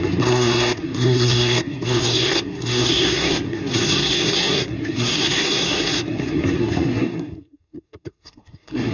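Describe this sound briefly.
Wood lathe running while a gouge cuts a spinning mahogany blank, roughing it from square to round: a steady rasping cut over a low hum.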